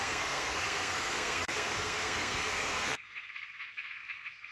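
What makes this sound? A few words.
frogs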